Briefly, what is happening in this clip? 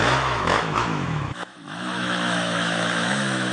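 Dirt bike engines revving on an off-road trail. First one engine blips up and down.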